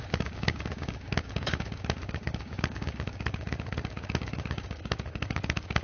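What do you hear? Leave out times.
Harley-Davidson Forty-Eight's 1200 cc air-cooled V-twin running through a Vance & Hines aftermarket exhaust: a dense stream of sharp, rapid exhaust pulses, fairly even throughout.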